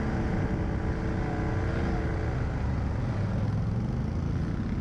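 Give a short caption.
Yamaha Grizzly 700 ATV's single-cylinder four-stroke engine running under way. Its pitch rises and falls as the throttle changes.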